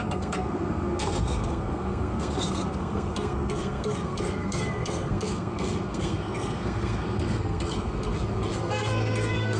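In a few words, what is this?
spatula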